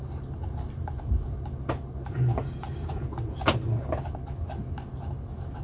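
A hand with long fingernails handling and turning a paper coffee cup with a plastic lid: small taps, scrapes and clicks, the sharpest about three and a half seconds in. Under it, the low steady rumble of the train.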